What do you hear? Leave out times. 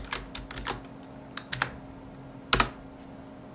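Computer keyboard keystrokes in short irregular runs while a spreadsheet formula is typed.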